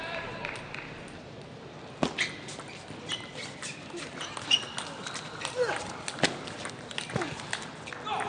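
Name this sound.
table tennis ball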